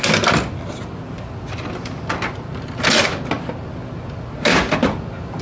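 Hard plastic clicks and clunks from an HP LaserJet M234dwe as its toner cartridge is pushed into place and the top section is closed: a few light clicks at the start, a louder clunk about three seconds in, and two sharp clacks near the end.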